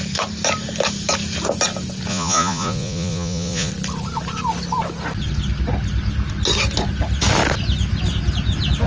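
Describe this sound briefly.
Metal spoon clanking and scraping against an aluminium wok in two runs of quick, sharp knocks as chicken pieces are stirred, with hens clucking in the background.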